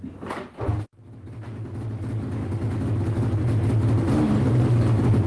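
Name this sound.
snowmobile engine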